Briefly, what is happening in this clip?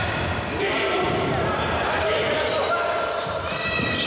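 Futsal being played in a large, echoing sports hall: players' voices shouting and calling throughout, with the ball being kicked and bouncing on the wooden floor.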